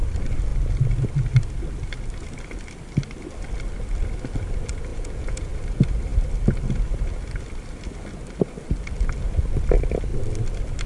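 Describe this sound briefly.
Muffled water sloshing and gurgling around the camera on a spearfishing dive, mostly low-pitched, with scattered clicks and knocks.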